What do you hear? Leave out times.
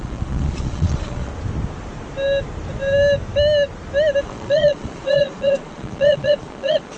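Gold-prospecting metal detector giving a target signal.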